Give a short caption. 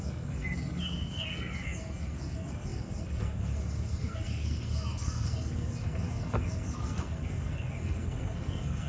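Outdoor evening ambience with birds calling.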